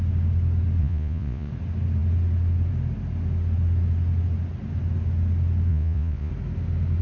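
Loud low drone of the ship's engines heard on the bridge, a deep steady hum that swells and eases every couple of seconds.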